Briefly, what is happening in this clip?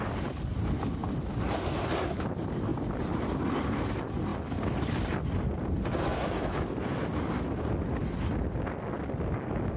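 Wind rushing and buffeting over a phone's microphone during a fast snowboard descent, mixed with the board's edges scraping over packed snow.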